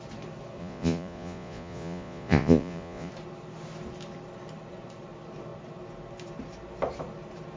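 Wooden bee-frame bars knocking against a wooden workbench as they are set down and picked up: a single knock about half a second in, a louder double knock just under two and a half seconds in, and another knock near the end.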